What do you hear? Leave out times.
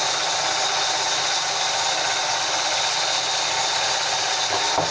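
Sawmill band saw running and cutting a log, a steady loud whining hiss.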